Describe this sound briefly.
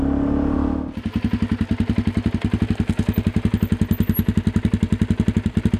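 Suzuki DR-Z400E's single-cylinder four-stroke engine running steadily.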